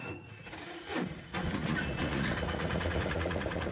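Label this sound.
car engine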